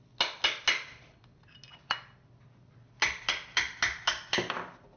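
Hammer striking a steel drift punch set against a bicycle drum brake hub's bearing, driving the bearing out of the hub: sharp metallic blows with a short ring, three in quick succession, a single one, then a fast run of about six.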